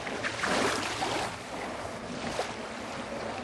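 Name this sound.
wind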